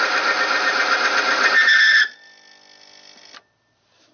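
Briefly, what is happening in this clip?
Electric oil film tester running: its rotating steel ring grinds against the loaded test sample in the oil cup with a steady, high-pitched whine.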